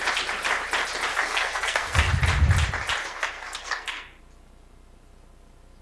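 Audience applauding, dense clapping that dies away about four seconds in, with a brief low rumble in the middle.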